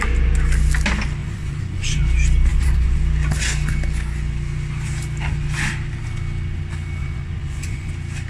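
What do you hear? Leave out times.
Scattered clicks, knocks and light clinks from hands and tools working on a car's wiper cowl and bulkhead area, over a steady low hum.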